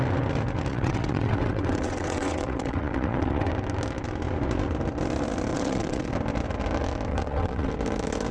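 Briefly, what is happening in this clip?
Antares rocket's two AJ26 first-stage engines heard from about two miles away during ascent: a loud, steady rumble with a rapid crackle.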